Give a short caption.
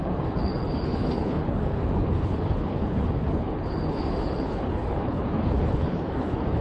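Steady, loud low rumble of wind and city traffic on the waterfront.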